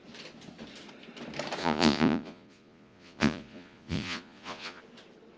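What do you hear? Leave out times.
Hard objects and plumbing parts clattering and knocking at irregular intervals under a kitchen sink, with a couple of longer rattling, scraping stretches, as a P-trap plugged with food and garbage is worked on.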